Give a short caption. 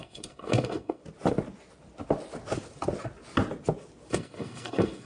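Inner fender liner being handled and pressed into place in a car's front wheel well: a string of irregular knocks and clicks as the liner is pushed against the body.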